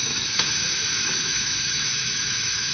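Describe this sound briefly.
Pot of water with chicken gizzards boiling hard on a gas burner: a steady bubbling hiss, with a few light clicks.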